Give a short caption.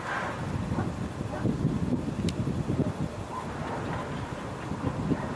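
Wind buffeting the camera microphone: an uneven low rumble that swells and fades.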